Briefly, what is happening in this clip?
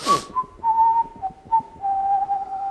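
A person whistling a tune in two phrases.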